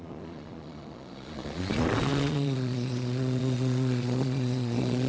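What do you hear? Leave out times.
Multirotor drone's electric motors and propellers. A low steady hum.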